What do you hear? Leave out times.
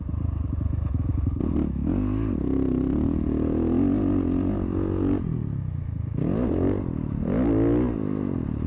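Honda motocross bike's engine, heard from on board, revving hard while riding the track: its pitch climbs again and again through the gears and falls back when the throttle is shut.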